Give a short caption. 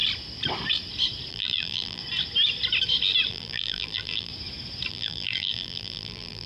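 Wild birds calling in repeated short bunches of high chirps over a steady, high-pitched insect drone.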